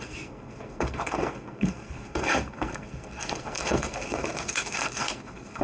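Plastic shrink wrap crinkling and tearing as a sealed hobby box of trading cards is opened, with irregular rustles and a few sharp clicks, busiest in the last two seconds.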